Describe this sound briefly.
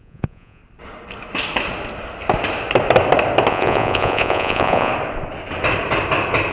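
Paintball markers firing in a rapid barrage.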